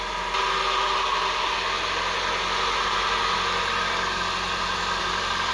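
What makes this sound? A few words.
car engine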